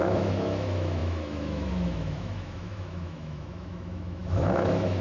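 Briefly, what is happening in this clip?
Ram 1500's 5.7-litre HEMI V8 idling through a high-flow KM sports muffler and twin tailpipes.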